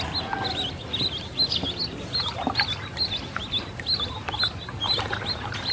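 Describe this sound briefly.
A brood of ducklings peeping without pause.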